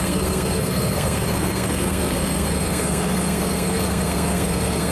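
Steady low drone of an idling diesel semi truck engine, a constant hum under an even rushing noise.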